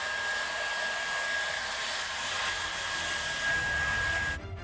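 Handheld hair dryer blowing: a rush of air with a steady high whine from its motor, cut off suddenly near the end.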